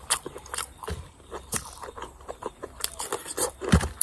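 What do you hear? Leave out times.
Close-miked chewing of mutton curry with rice eaten by hand: many soft, wet smacks and small crunching clicks from the mouth.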